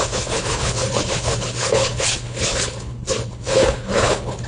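Rolled-up diamond painting canvas rolled back and forth under both hands on a tabletop, a rubbing sound with about five strokes a second that slows and turns irregular about halfway through. It is being reverse-rolled to flatten it.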